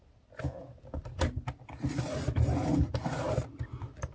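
Sheet of cardstock being scored on a scoring board: a scoring tool scratching and rubbing along the groove, with light clicks of paper and tool, starting about half a second in and longest in the middle.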